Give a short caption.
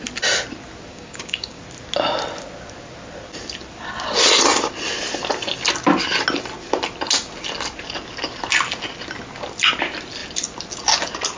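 Close-miked eating sounds from a person eating coconut-milk-stewed tilapia by hand: wet chewing, lip smacks and finger sucking in irregular sharp clicks, with a few louder bursts and light clinks of the dish.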